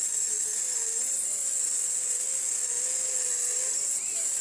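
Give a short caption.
Angle grinder running with its disc pressed against a steel plate: a steady grinding noise over a motor whine that wavers under load.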